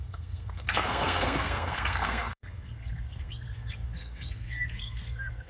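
Water poured from a clay pot splashing into a shallow pool for about a second and a half. After a short break, small birds chirp repeatedly over a steady low rumble.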